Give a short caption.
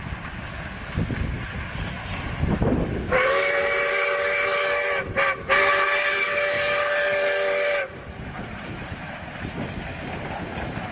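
Steam locomotive's chime whistle sounding two long blasts of several notes at once.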